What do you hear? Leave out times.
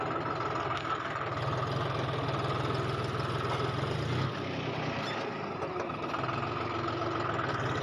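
John Deere tractor's diesel engine running steadily as the tractor drags a rear-mounted frame through a field of crop stalks, with a steady higher whine over the engine note.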